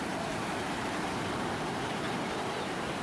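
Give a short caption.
Ocean surf breaking on a sandy beach: a steady, dense rush of waves.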